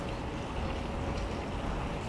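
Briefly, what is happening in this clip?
Ride noise from a mountain bike rolling along a wet paved path: steady wind rush and tyre noise.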